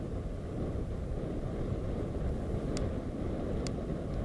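Wind buffeting the microphone and mountain bike tyres rolling over a dirt trail on a fast downhill run, a steady low rush. Two short sharp clicks, about a second apart, come from the bike near the end.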